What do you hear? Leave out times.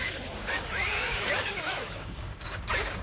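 Electric motor and gears of a Traxxas RC truck whining, the pitch sweeping up and down again and again as the throttle is worked, over a low rumble of wind on the microphone.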